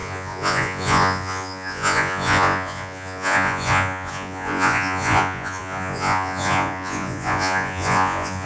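Automatic paper ice-cream cup making machine running, its turret indexing with a rhythmic clatter about twice a second over a steady hum.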